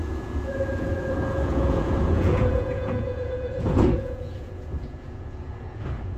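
Sliding passenger doors of an AREX commuter train closing. A steady tone sounds while they move, and they meet with a loud thump about three and a half seconds in, over the low hum of the carriage.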